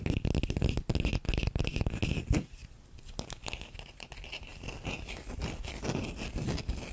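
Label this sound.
bowl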